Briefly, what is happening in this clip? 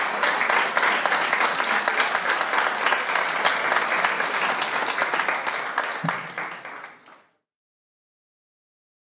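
Audience applauding, many hands clapping steadily at the close of a talk.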